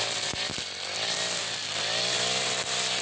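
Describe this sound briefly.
iPower EH40 40 cc four-stroke backpack brush cutter running at high revs, its nylon-line trimmer head cutting grass and weeds; the engine pitch keeps rising and falling.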